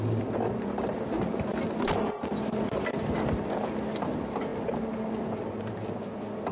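Game-drive vehicle driving slowly off-road through bush, its engine running at low revs, with frequent small rattles and knocks from the rough ground and one loud knock about one and a half seconds in.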